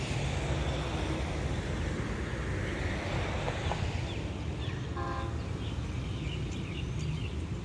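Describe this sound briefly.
Road traffic beside the tracks: a steady low rumble.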